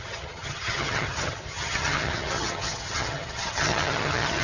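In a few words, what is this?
tent fabric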